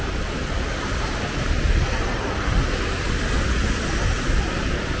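Steady outdoor background of road traffic, with wind rumbling unevenly on the microphone.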